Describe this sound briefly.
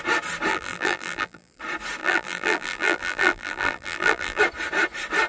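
Hand saw cutting across a thin wooden board in quick, even back-and-forth strokes, with a few brief pauses.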